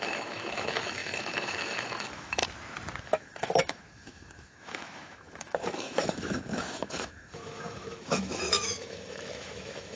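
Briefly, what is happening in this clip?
Coffee being made with metal camp gear.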